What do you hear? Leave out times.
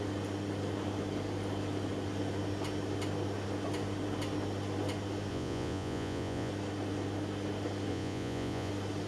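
Samsung Eco Bubble front-loading washing machine running a wash, its drum turning the load with a steady motor hum.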